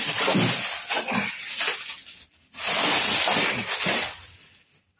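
Plastic bag wrapping rustling and crinkling as a large package is handled and unwrapped, in two stretches with a short pause between, stopping near the end.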